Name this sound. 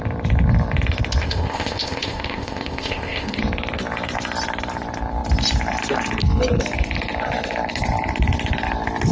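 RC car engine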